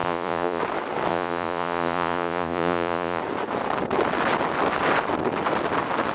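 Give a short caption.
Wind buffeting the microphone of a camera on a motorcycle moving at speed in strong wind: a loud, steady rush that swells briefly a few times.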